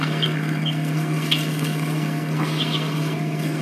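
Week-old Easter egger chicks peeping faintly: a few short, high peeps scattered through the moment, over a steady low hum.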